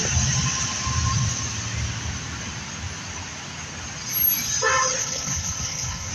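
Low rumble of city street traffic under the elevated L tracks, with a short horn toot a little under five seconds in.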